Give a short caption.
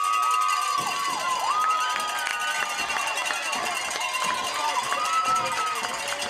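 A crowd of spectators shouting and yelling.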